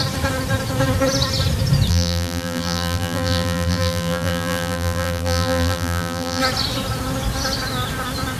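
A flying insect buzzing close by with a faint, steady hum that fades out near the end, while small birds give short high chirps in the background.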